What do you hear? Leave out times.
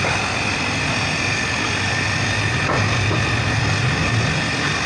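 Wood lathe motor running steadily with a constant high whine, turning a beaded wooden spindle.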